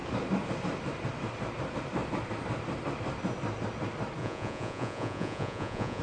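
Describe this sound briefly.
Tobu 800 series electric commuter train running between stations, heard from inside motor car MoHa 804-2: a steady rumble of wheels, traction motors and running gear.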